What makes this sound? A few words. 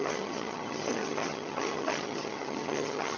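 freight train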